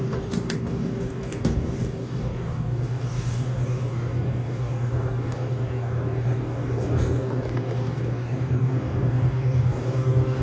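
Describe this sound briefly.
Kone Series 220 hydraulic elevator.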